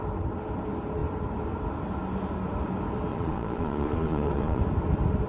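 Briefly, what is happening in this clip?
Steady hum and rumble of city road traffic heard from a high-rise window.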